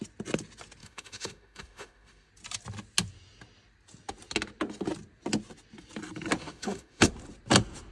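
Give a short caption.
Scattered knocks and clicks of hands working inside a van cab, putting the battery cover and rubber floor mat back.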